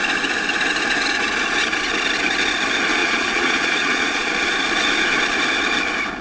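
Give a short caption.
Weco 'Crazy Claus' gold fountain firework spraying sparks with a steady rushing hiss.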